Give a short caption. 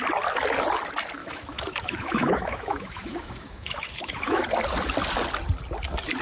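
Canoe paddle strokes: a wooden paddle dipping and pulling through calm water, with splashing and dripping between strokes.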